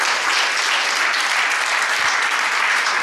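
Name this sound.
applause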